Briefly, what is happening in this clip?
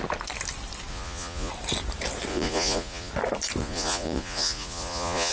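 Close-miked mouth sounds of someone eating in big bites, working through black-bean noodles and saucy food.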